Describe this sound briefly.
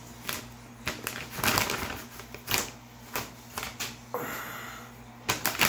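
Irregular sharp clicks and taps of objects being handled on a countertop, in quick uneven clusters, over a steady low hum.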